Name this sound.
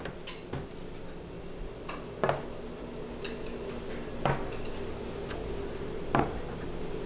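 dishes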